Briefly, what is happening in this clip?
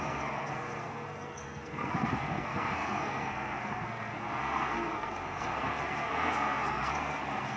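A large truck's engine running steadily under a constant rushing noise.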